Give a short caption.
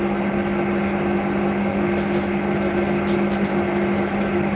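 Hotpoint NSWR843C washing machine giving a steady electrical hum while the drum stands still.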